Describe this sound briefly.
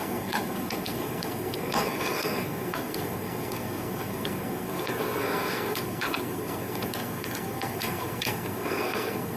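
Hook pick working the pin stacks of a BKS pin-tumbler rim cylinder under tension: scattered light metallic clicks and faint scraping as the pick probes and lifts pins, with no pin setting yet.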